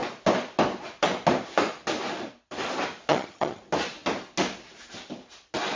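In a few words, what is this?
hockey stick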